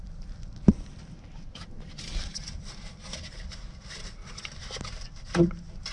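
Handling noise from hand work on a car's rear coil spring and suspension: scattered scraping and rustling clicks, a sharp knock about a second in, and another knock with a brief ringing tone near the end.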